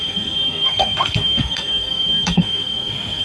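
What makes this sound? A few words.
computer clicks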